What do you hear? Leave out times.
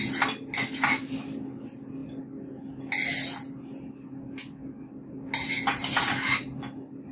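A metal ladle and tongs clink and scrape against a clay pot and a ceramic plate as braised pork and corn are served. The clatter comes in irregular clusters of sharp knocks, with a steady low hum underneath.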